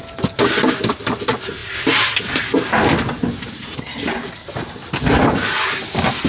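Long, thin wooden rolling pin (oklava) rolling and knocking on a round wooden board as yufka dough is rolled out. It makes irregular taps and short rolling rumbles, with a longer, louder rumble a little past halfway.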